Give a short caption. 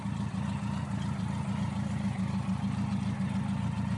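BMW K100 café racer's inline-four engine, laid flat in the frame, idling steadily.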